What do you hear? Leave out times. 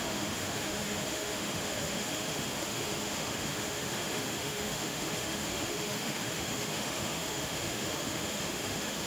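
Steady, loud din of aluminium can production-line machinery: an even roar with a few steady hum tones.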